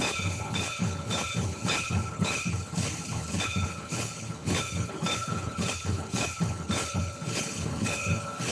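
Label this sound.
drums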